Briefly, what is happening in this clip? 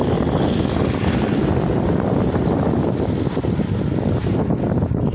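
Wind rumbling on the microphone of a phone mounted on a moving bicycle's handlebars: a steady low rumble.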